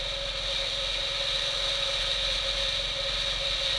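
Motorcycle engine running steadily while riding at cruising speed, a low pulsing beat under a steady high whine.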